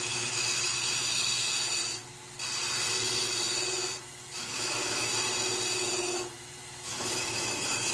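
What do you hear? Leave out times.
A blade trimming a layered leather cue tip.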